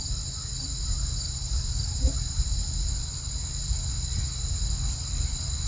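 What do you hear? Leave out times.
Steady chorus of insects chirping, a high even drone, over a low rumble.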